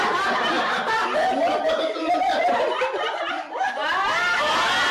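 A group of people laughing and chuckling together, mixed with some chatter, with the laughter swelling near the end.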